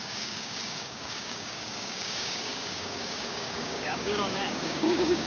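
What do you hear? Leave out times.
Ground-level plaza fountain jets spraying and splashing onto wet pavement: a steady, even rush of water.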